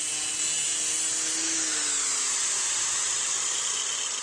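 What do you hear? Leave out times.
Electric angle grinder with an abrasive disc, used as a sander on a small PVC pipe elbow, running loudly with a high hiss.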